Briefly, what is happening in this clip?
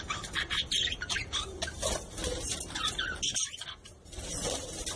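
Flock of budgerigars chattering.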